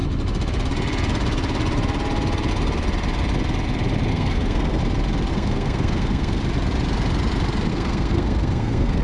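2015 Kawasaki KLR 650's single-cylinder four-stroke engine running steadily while riding, mixed with heavy wind noise on the microphone.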